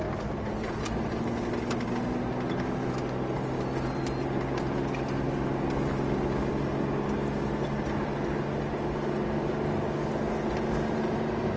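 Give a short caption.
Car engine running steadily with road noise, heard from inside the car as it drives.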